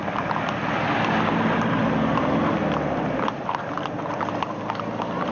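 Hooves of several running horses clip-clopping on a paved road, many irregular hoofbeats overlapping. A rushing noise swells for a couple of seconds near the middle, then fades.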